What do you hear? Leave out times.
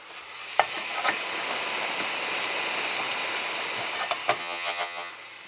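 Scraping and sharp clicks from a knife blade prying at a 3D-printed part stuck fast to the printer's bed.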